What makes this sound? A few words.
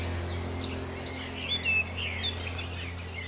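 birdsong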